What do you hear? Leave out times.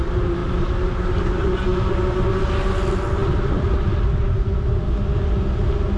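Wind buffeting the microphone and the rumble of a bicycle rolling on an asphalt path, heard from the moving bike. The noise is steady and low, with a faint steady hum above it.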